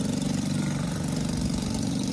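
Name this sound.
vehicle engine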